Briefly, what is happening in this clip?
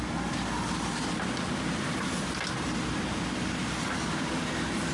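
JCB 3DX backhoe loader's diesel engine running steadily under working load as the backhoe arm digs and moves soil. A few sharp knocks stand out over the engine.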